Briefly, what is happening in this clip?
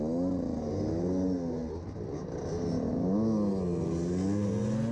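Several small 50cc motorcycle engines revving and accelerating together, their pitches rising and falling over one another.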